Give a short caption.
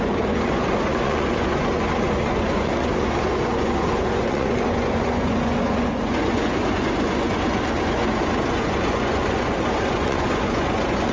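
Komatsu bulldozer's diesel engine idling steadily.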